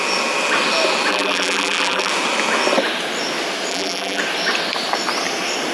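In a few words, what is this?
bird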